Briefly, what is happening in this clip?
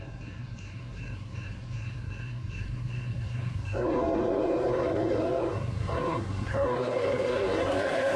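Eastbound BNSF double-stack freight train approaching and sounding its multi-tone air horn in the grade-crossing pattern: long, long, short, long.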